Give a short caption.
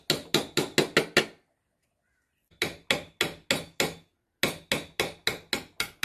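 A mallet tapping the handle of a carving gouge, driving it into wood to cut a relief.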